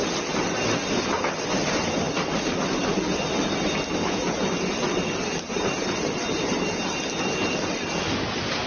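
Heavy hail and rain drumming on a supermarket roof, heard from inside the store through a ceiling with its panels knocked out: a loud, continuous din of many small impacts.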